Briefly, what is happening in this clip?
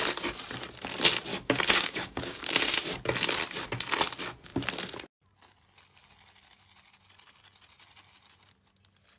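Hands pressing and kneading a thick yellow slime, making dense, fast crackling and squelching.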